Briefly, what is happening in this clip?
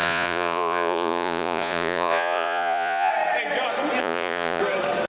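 Live basketball game sound in a gymnasium: a basketball dribbled on the hardwood floor, with players calling out indistinctly and a couple of short high squeaks, all echoing in the large hall.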